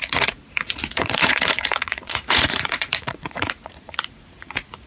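Clear plastic squishy packaging bag crinkling as it is handled, in dense stretches through about the first three and a half seconds, then a few scattered crackles.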